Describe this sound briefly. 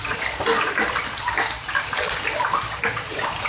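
Chopped red onion sizzling in hot oil with ginger in a stainless steel frying pan, stirred with a wooden spatula that taps and scrapes against the pan in quick, irregular strokes.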